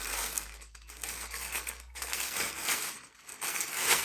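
Plastic packaging crinkling and rustling in uneven bursts as a boxed cooler radiator is unpacked, loudest near the end.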